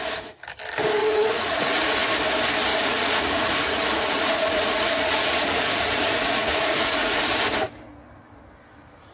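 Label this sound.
drum carder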